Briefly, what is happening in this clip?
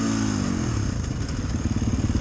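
Dirt bike engine ridden hard off-road, its pitch climbing in repeated surges as the throttle is opened and dropping back in between.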